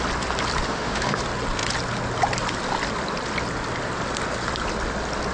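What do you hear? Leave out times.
Small mountain creek running steadily over rocks, a constant rushing of water, with a few faint clicks and splashes here and there.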